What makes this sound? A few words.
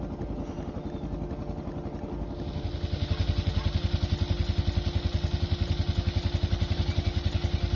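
motorcycle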